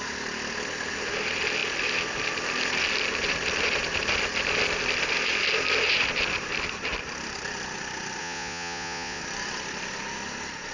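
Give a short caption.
Go-kart engine running under the onboard camera, its pitch rising and falling with speed through the corners, over a dense buzzing rattle of vibration.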